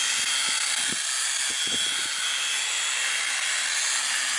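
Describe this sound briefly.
Cordless drill spinning a 3-inch polishing pad against a plastic tail-light lens, buffing it with polish.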